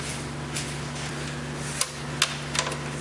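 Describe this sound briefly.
Small socket ratchet clicking in short irregular runs while it tightens a half-inch nylock nut onto the seat spring's mounting bolt, over a steady low hum.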